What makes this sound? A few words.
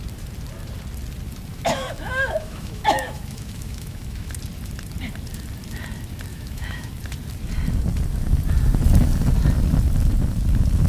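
fire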